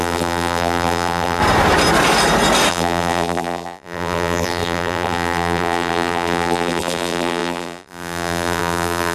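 Hitachi ZX130K excavator with an end-compaction attachment working, engine running steadily while the attachment compacts the edge of RCD dam concrete. The sound drops out briefly twice, about four and eight seconds in.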